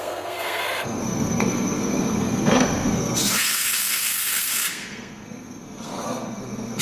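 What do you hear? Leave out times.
Milling machine cutter facing a flat metal plate.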